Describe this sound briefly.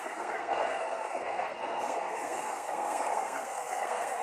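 A train passing close by with rail noise.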